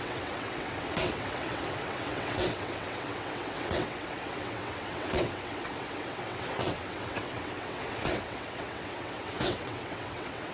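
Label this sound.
sledgehammer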